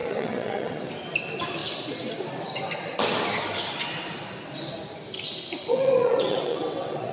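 Badminton rackets striking a shuttlecock in a fast doubles rally: a run of sharp cracks, with shoes squeaking on the court floor and echoing in a large hall. Spectators' voices run underneath, and a loud voice rises near the end.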